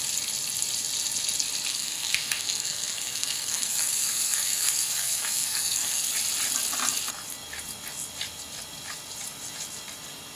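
Butter and oil sizzling in a kadhai as kalonji (nigella) seeds go in and are stirred with a spatula, a steady hiss with a few light clicks. The sizzle quietens about seven seconds in.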